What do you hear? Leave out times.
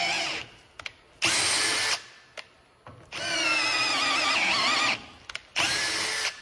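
Cordless drill running a tap to cut threads into holes in a metal plate held in a bench vise.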